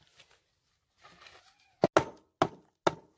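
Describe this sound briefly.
Dry firewood being handled in the firebox of a mud-brick stove.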